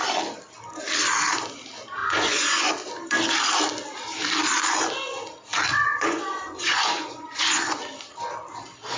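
Steel spatula scraping and stirring besan as it roasts in ghee in a metal kadai: rasping strokes against the pan, about one a second.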